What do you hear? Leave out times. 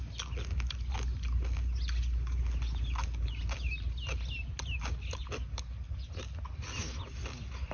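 Crunchy chewing of shredded papaya salad, a steady run of short wet clicks and crunches.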